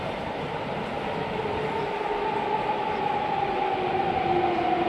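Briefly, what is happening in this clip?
Nagoya Municipal Subway N3000-series electric train arriving at the platform and braking, with rumble from its wheels on the rails.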